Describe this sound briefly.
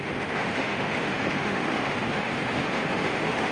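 Steady rain falling on wet pavement and puddles: an even hiss with no separate hits.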